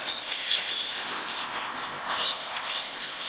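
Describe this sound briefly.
Electric RC monster truck with a brushless motor driving around, a high-pitched whine of the motor and gears surging and easing with the throttle, along with tyre noise on asphalt and grass.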